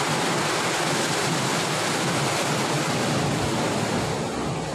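Sea surf washing against a rocky shore, a steady rush of waves that eases slightly near the end.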